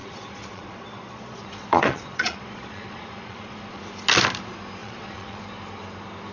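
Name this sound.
knock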